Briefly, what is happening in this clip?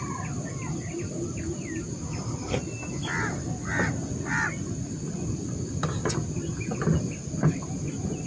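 Birds calling in short bursts of chirping notes over a steady high insect drone, with scattered sharp knocks and clicks from gear being handled in a metal boat.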